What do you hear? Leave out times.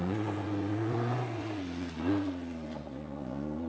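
BMW R 1250 GS boxer-twin motorcycle engine under load off-road.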